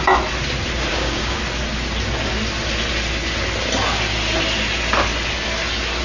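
Pork pieces sizzling as they fry in oil in a pan on a gas burner, a steady hiss. Two sharp knocks just after the start, the loudest sounds here, and a fainter one about four and a half seconds in.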